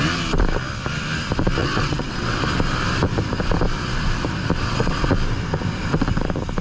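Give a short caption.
Honda 250 motocross bike's engine heard from on board, revving up and down as it is ridden around a dirt track, under wind rush and the clatter of the bike over the bumps.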